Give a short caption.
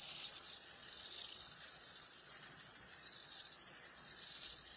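Gas torch burning with a steady, high-pitched hiss while heating the work for silver soldering.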